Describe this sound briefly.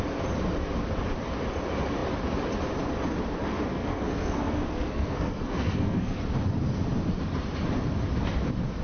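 Metro car (81-717/714 series) running at speed through the tunnel, heard from inside the carriage: a loud steady rumble with wheel clatter.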